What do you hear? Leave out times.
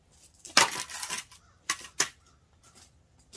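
Plastic lids of five-gallon buckets being handled and pressed back onto the buckets.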